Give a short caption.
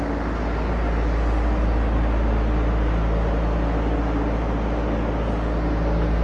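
A steady mechanical hum with several constant tones over a low rumble that swells and fades slowly.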